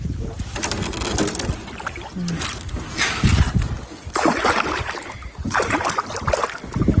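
A hooked peacock bass splashing at the surface beside a boat as it is brought in for landing: a few irregular splashes spread over several seconds, with water lapping between them.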